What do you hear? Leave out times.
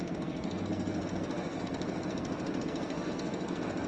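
Motorboat engine running steadily, heard from on board.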